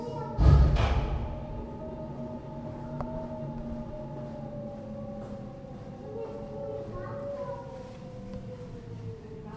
Nova rise, monastery
draft in the monstery of the Nova Rise interiour